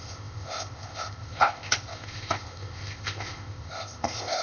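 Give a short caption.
Metal spoon stirring vermicelli toasting in ghee in a stainless steel pot, scraping and clinking against the pan as the strands are turned to brown them.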